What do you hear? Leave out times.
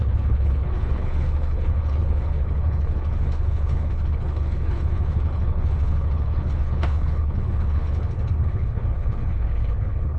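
Inside the cab of a light locomotive running along the track.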